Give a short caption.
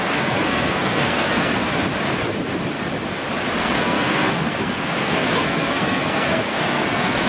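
McArthur-Burney Falls, a tall waterfall of many streams pouring off a cliff into a plunge pool, making a loud, steady rush of falling water.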